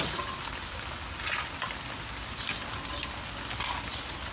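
Ignition wires and their rubber boots handled at the distributor cap by gloved hands: a quick cluster of sharp clicks at the start, then a few faint clicks and rubs spread through the rest.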